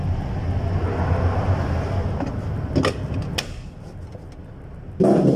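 A plastic engine-oil bottle being handled at the oil filler during an oil top-up: two sharp clicks about three seconds in, then a louder dull knock near the end, over a steady low hum.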